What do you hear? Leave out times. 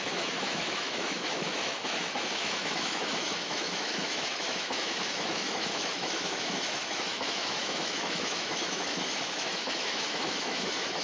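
Passenger coaches of the Upaban Express intercity train rolling past close by. The steady, loud noise of steel wheels on the rails is broken by clicking as the wheels cross rail joints.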